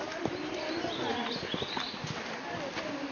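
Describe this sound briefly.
Footsteps of several people walking on a dirt and stone trail, irregular and overlapping, with indistinct voices talking.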